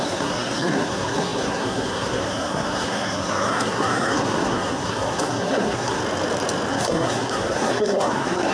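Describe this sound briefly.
Steady hum of a vehicle engine idling in a car park.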